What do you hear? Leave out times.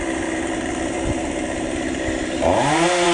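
Chainsaw revved up and back down to idle.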